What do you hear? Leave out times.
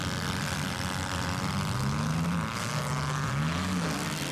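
Several front-wheel-drive compact demolition derby cars' engines revving hard, their pitch climbing and dropping over and over as the cars shove against one another in the dirt.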